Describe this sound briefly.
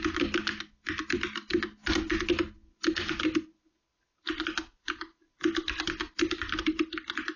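Typing on a GMMK TKL mechanical keyboard with Gateron Red linear switches.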